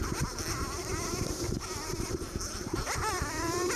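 KTM 200 XC-W two-stroke dirt bike engine revving while ridden over rough trail, its pitch climbing sharply about three seconds in. Many short knocks and buffets hit the microphone over the engine.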